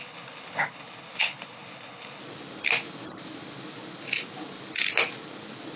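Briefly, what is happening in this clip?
Small scissors snipping around a small fabric piece.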